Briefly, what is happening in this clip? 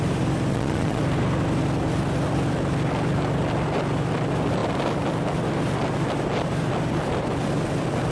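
Wind rushing over the microphone of a vehicle moving at highway speed, over the steady low drone of its engine and road noise.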